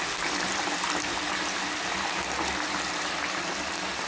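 Raw potato sticks deep-frying in hot oil in a wok just after going in: a steady sizzle full of fine crackles as the oil bubbles hard around them.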